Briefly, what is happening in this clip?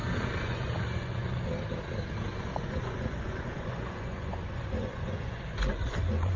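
Snowmobile engine running with a steady low drone that swells and eases a little.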